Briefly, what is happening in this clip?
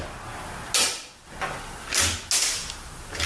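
Metal transmission parts and hand tools clunking and clattering during a THM-125C automatic transmission teardown, about seven separate sharp knocks.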